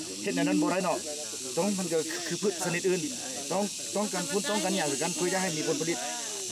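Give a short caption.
A man talking continuously, in the rising and falling rhythm of explanation.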